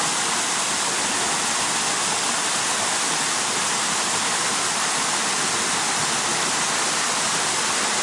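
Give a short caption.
Small waterfall splashing steadily over rock into a pool, loud and close.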